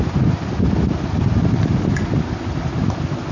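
Air from a room fan buffeting the microphone: a low, uneven rumble.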